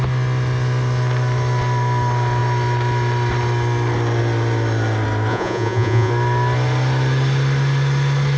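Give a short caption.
Tohatsu 25 outboard motor running under way at a steady speed.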